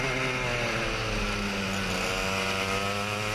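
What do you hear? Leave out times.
Racing kart engine heard from the kart's onboard camera, its revs rising and falling in repeated swells as the kart accelerates and slows.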